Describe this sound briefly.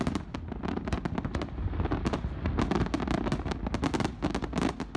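Fireworks display: aerial shells bursting in a rapid, continuous barrage of bangs over a deep rumble.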